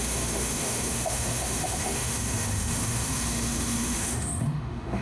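Kitchen faucet running water into the sink, shut off abruptly about four seconds in, followed by a single light knock.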